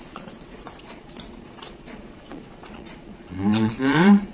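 Soft chewing and small mouth clicks from eating doughnuts, then near the end two closed-mouth "mmm" hums of enjoyment, the second rising in pitch.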